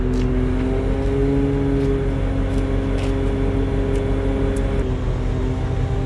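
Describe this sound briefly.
Truck-mounted hydraulic loader crane working under load, lifting a cable drum: a steady mechanical whine of the hydraulics and truck engine.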